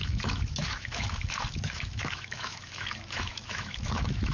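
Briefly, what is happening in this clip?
Wet squelching and squishing as bare hands knead raw boneless chicken pieces in a liquid soy sauce and soju marinade in a stainless steel bowl, in many short irregular squelches.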